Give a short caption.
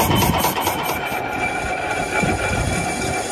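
Metal lathe running with a tractor clutch part spinning in its chuck.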